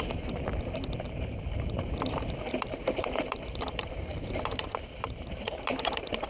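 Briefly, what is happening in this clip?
Mountain bike riding down rocky dirt singletrack, picked up by a ride-along camera: a low rumble of tyres and wind under frequent sharp rattles and knocks as the bike bounces over stones.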